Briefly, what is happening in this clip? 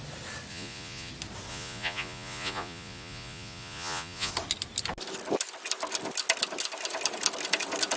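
Hand socket ratchet clicking rapidly in quick strokes, tightening a nut onto a steering spindle's stud.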